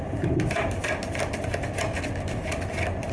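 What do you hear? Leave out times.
A tarot card deck being handled in the hands, a series of light, irregular clicks and snaps as cards are shuffled and drawn.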